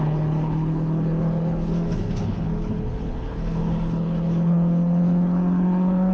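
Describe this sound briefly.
Honda S2000's four-cylinder engine at full throttle on a track lap, heard from inside the cabin.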